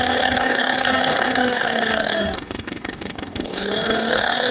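Truck engine sound for a toy truck, a steady buzzing drone. It cuts off about two and a half seconds in, then starts again a second later, rising in pitch as if pulling away.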